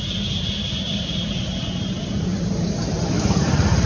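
A motor vehicle's engine running steadily, growing louder about three and a half seconds in. A high steady tone sounds over it for the first half.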